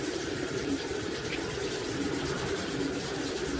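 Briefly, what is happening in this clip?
Bathroom sink faucet running in a steady stream into the basin, with water splashing over hands that are rinsing a small candle jar under it.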